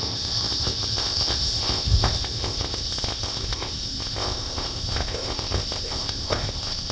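Steady high-pitched insect chorus in the forest, with a hiker's footsteps on a dirt trail and one heavier thump about one and a half seconds in.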